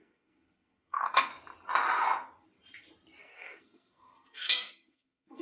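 Glass bowls and a steel spoon being handled on a marble countertop: a series of knocks and clinks, the sharpest about four and a half seconds in, with several quick clicks near the end.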